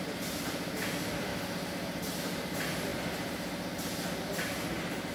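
Automatic snack pouch packing machine running, with a multihead weigher and bucket elevator: a steady motor hum, with pairs of short air hisses about every two seconds from its pneumatics cycling through each pouch.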